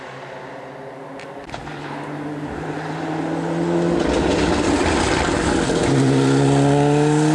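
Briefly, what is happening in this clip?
Rally cars passing one after another on a tarmac stage, engines revving hard with the pitch rising and falling as they brake, change gear and accelerate out of the bend.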